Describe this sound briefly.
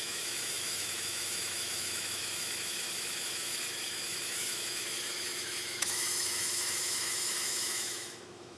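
Lego Technic 8258 crane truck's electric motor and plastic gear train whirring steadily as the crane boom moves.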